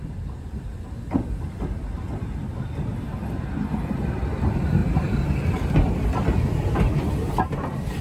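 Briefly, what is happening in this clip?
BR Standard Class 2MT steam locomotive running light, tender-first, at low speed past the listener, with steam hiss and sharp clicks of wheels over rail joints. It grows louder as it passes close by.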